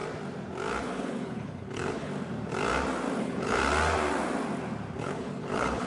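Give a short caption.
Kawasaki Versys 650 parallel-twin engine, on an aftermarket full exhaust system, revved again and again from idle. Each blip rises and falls in pitch.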